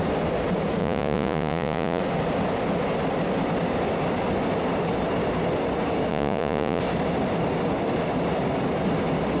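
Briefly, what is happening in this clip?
Freight train's container wagons rolling past at speed on the track beside the platform: a steady, unbroken noise of wheels running on rail.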